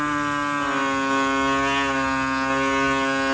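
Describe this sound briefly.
Pneumatic reciprocating body saw running at full speed, a steady high buzz as its blade cuts through the plastic of a truck grille insert.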